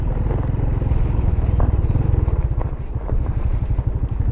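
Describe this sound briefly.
Honda Pop 110i's small single-cylinder four-stroke engine running at low riding speed with an even, steady beat.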